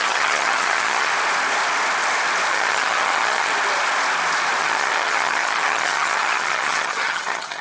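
A large live audience applauding steadily, starting almost at once and dying away just before the end.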